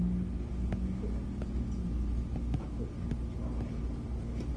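Typing on an iPad's on-screen keyboard: light taps, several a second, over a steady low background hum.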